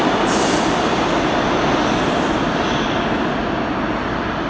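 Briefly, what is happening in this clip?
New York City subway train passing through the station without stopping.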